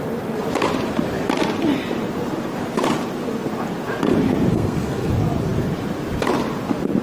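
Tennis ball struck back and forth by rackets in a rally on a grass court: a series of sharp pops, roughly one every second or two, some followed closely by a softer second knock.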